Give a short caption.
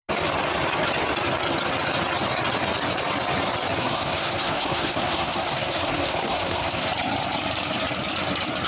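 Engine of a 1941 Willys pro street drag car idling loudly through its open side-exit exhaust pipes.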